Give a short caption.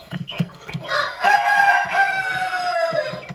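Young chickens clucking and cheeping as they feed, with many short calls throughout.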